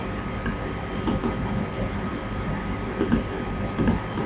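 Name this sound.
computer mouse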